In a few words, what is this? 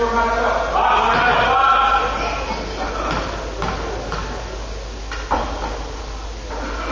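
crowd voices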